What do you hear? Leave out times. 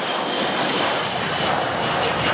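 Boeing 737-300's CFM56-3 turbofan engines at takeoff power. A loud jet rumble builds as the airliner accelerates down the runway and lifts off.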